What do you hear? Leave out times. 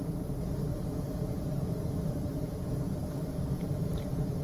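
Steady low hum and rumble of background noise.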